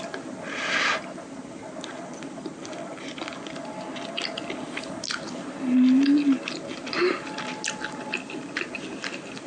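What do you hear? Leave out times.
Knife and fork cutting through cheese-topped pizza toast on a ceramic plate: scattered light clicks of cutlery against the plate and crunches of the toasted bread crust.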